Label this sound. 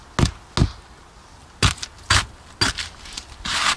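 hatchet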